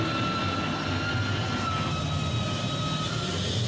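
Working model railway layout running: a steady mechanical whirr with a thin high whine that drifts slightly lower in pitch and fades out about three seconds in.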